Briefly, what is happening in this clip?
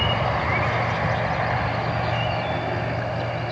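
Steady rural outdoor background noise with a low hum.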